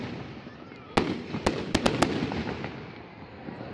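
Aerial fireworks going off: one sharp bang about a second in, then four more quick reports within the next second, fading away afterwards.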